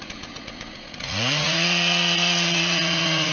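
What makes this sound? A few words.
chainsaw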